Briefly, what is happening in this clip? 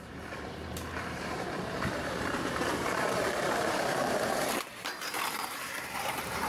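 Skateboard wheels rolling over hexagonal stone pavers, a rough rumble that fades in and grows louder.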